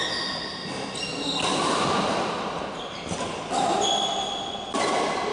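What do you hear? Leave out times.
Badminton rally.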